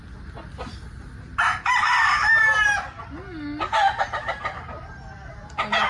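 Roosters crowing: one long crow about one and a half seconds in and another starting near the end, with shorter chicken calls and clucking in between.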